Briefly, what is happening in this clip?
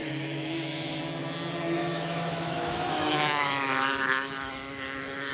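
270 micro sprint race cars running laps on a dirt oval, engines wound up high and rising and falling in pitch.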